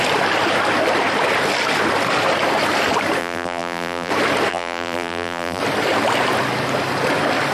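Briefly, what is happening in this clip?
Steady wash of water along the hull of a small sailing yacht under way, with a few soft splashes.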